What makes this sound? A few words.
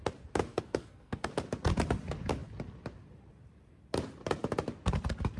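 fireworks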